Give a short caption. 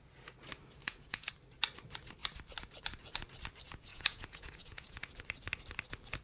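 Scissors snipping close to the microphone for a mimed haircut.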